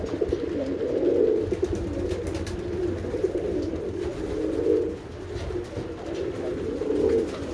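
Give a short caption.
A loft of Bowden tippler pigeons cooing continuously, many low coos from several birds overlapping.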